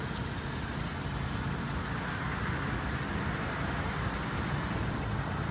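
Steady low engine hum mixed with road traffic noise, unchanging throughout.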